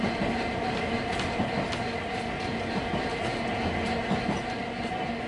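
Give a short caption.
Manx Electric Railway tram 20 running along the line, heard from inside the wooden saloon: a steady hum from the car's motors and running gear, with the wheels clicking and knocking over the rail joints.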